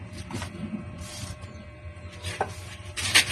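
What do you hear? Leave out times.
Hand work in wet cement around a sink opening: a few sharp clicks and short scrapes.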